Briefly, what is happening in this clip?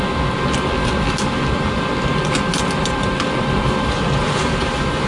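Steady machine hum with a few pitched tones, over which a blade makes several short, sharp cutting and scraping clicks as it is worked along the edge of a boot's sole.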